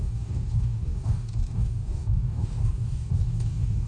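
Low, steady road and tyre rumble inside the cabin of a slowly moving electric car, with no engine note.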